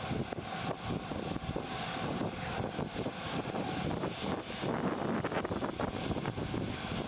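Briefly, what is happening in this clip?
Bombardier Global Express's Rolls-Royce BR710 turbofan engines running on the ground, a loud steady rush of jet noise.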